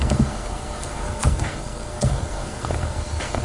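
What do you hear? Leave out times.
Typing on a computer keyboard.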